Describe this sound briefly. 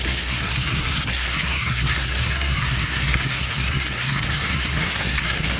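Steady rush of wind over an action camera mounted outside a BMW 1M at track speed, with the car's twin-turbo straight-six engine and tyre noise running low underneath.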